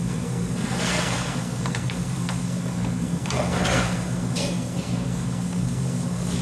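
A metal serving spoon scraping and clinking inside a metal pressure cooker as rice and chicken are dished out, with two longer scrapes about half a second in and about three and a half seconds in. A steady low machine hum runs underneath.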